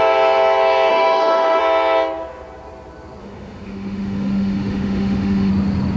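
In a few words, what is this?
train horn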